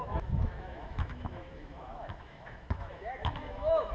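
A footvolley ball being struck during a rally: a few dull thuds of the ball off players' feet and bodies, the sharpest about three seconds in, under faint voices.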